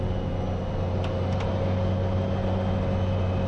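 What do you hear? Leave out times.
Cessna 208EX Grand Caravan's PT6A turboprop engine running, heard from inside the cockpit as the aircraft rolls along the airstrip.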